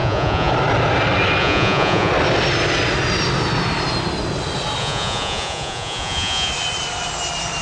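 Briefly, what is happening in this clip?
Boeing 757-200 jet airliner landing and rolling out along the runway.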